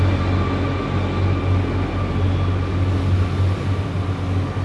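Steady low background hum with a few faint fixed whining tones above it.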